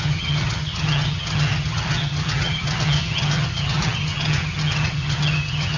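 Ceiling fan running, with a rhythmic knocking a few times a second over a low hum, and a short high chirp recurring about once a second.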